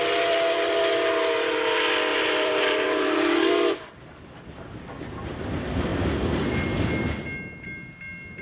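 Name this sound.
steam whistle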